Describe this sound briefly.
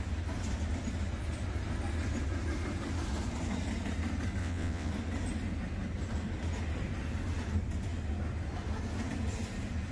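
Norfolk Southern freight train rolling past, a loud, steady rumble of its cars on the rails that keeps up without a break.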